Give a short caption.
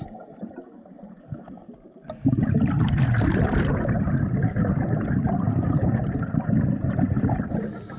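Scuba diver breathing through a regulator underwater.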